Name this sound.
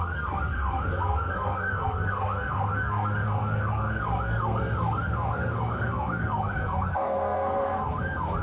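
siren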